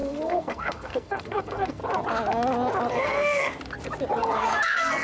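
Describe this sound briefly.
A flock of chickens and roosters clucking continuously with overlapping calls.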